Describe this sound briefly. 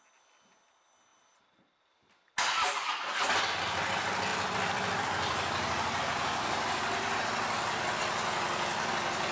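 2016 Harley-Davidson Street Bob's Twin Cam 103 V-twin with Vance & Hines pipes: a click.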